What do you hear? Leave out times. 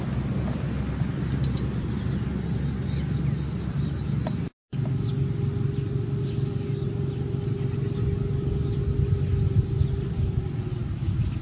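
A steady low rumble.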